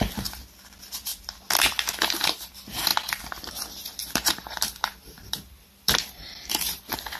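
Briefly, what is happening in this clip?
Clear plastic wrapping on Pokémon trading cards being picked at and torn open by hand: irregular short crinkles and rips.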